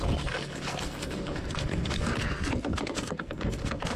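Two black sea bass swung aboard a plastic fishing kayak and flopping on the deck: an irregular patter of slaps and knocks that comes thick and fast from about one and a half seconds in.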